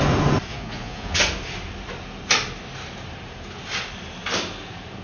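A loud steady rushing noise cuts off abruptly about half a second in. Then come four short hard knocks and clunks of objects being handled, over quiet room tone.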